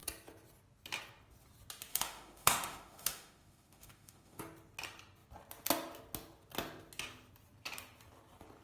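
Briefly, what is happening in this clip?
Pre-cut foam-paper puzzle pieces being pressed and popped out of their sheet by hand, making an irregular run of sharp snaps and crackles.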